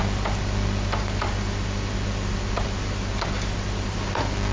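Computer keyboard being typed on: scattered, irregular light keystroke clicks over a steady low electrical hum.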